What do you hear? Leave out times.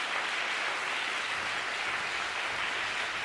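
Audience applauding.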